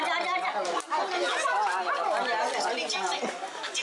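Several people talking over one another in unscripted chatter, with one voice saying "badhiya" ("good") about two and a half seconds in.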